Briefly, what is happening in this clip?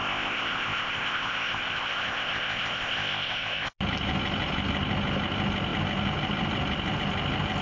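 Truck's 6.0L V8 turbo diesel running steadily.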